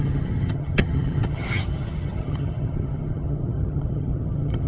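Touch-free car wash spraying pre-soak onto the car, heard from inside the cabin: a steady low rumble, two sharp clicks in the first second, and a short hiss of spray about one and a half seconds in.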